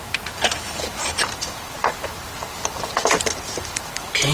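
Hand-work in a car's engine bay: scattered light clicks and knocks of parts, a tool and hoses being handled, with a louder clatter near the end.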